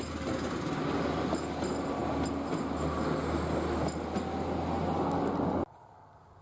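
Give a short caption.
Two-car diesel railmotor set (railmotors 2032 and 2004) passing close by, its underfloor engines humming and its wheels running loudly on the rails with occasional clicks.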